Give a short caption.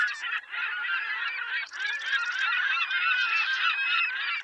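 A flock of silver gulls squawking, many short harsh calls overlapping; the chorus starts and stops abruptly.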